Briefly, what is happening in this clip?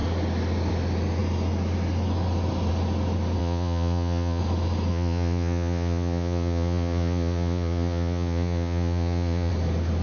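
Cessna 182's engine and propeller droning steadily, heard inside the cabin with airflow noise.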